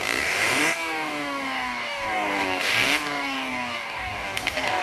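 Aprilia RS50's 50cc two-stroke single-cylinder engine revved twice: the revs climb sharply at the start and fall back slowly, then climb again about three seconds in and fall away. It is being revved to clear oil sitting in the standard exhaust.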